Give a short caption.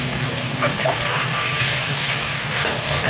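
Sliced pork and bell peppers sizzling in a frying pan as they are stir-fried.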